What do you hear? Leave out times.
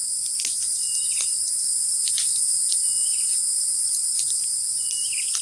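Steady high-pitched insect chorus trilling without a break.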